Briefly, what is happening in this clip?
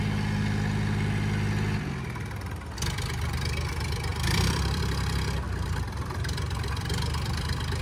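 Diesel engines of an Eicher 557 and a Sonalika 750 tractor running at high revs under heavy load as the two pull against each other in a tug-of-war.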